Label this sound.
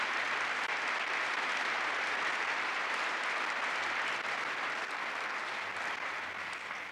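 applause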